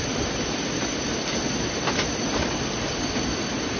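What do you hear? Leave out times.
Insects chirring in a steady, high, even drone.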